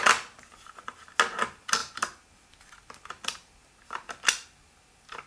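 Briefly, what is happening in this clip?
Hard objects clicking and clattering irregularly as a pile of batteries is rummaged through by hand in search of a charged one.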